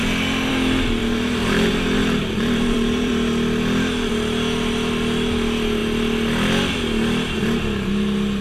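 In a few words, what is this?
ATV engine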